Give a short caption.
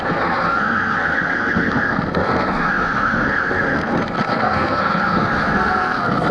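Traxxas Rustler VXL RC truck's brushless motor and drivetrain whining, the pitch rising and falling with the throttle, heard from a camera riding on the truck.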